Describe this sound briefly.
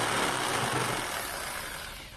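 Black & Decker jigsaw running as it notches a composite steel adaptor plate.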